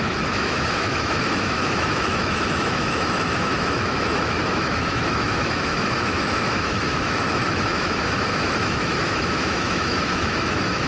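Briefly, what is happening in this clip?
Motorcycle cruising at a steady speed: the engine's drone, steady and unchanging, under wind and road noise.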